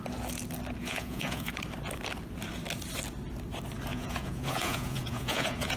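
A table knife scraping around the edge of a microwaved frozen flatbread on its foil-faced cardboard cooking tray to free the stuck crust: light scraping and crinkling with scattered small clicks, the sharpest about four and a half seconds in.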